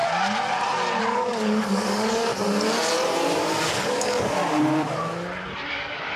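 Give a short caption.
Two drift cars sliding in tandem: engines revving up and down with the throttle over the screech of tyres spinning and sliding sideways.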